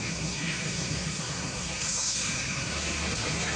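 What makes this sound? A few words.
ambient hum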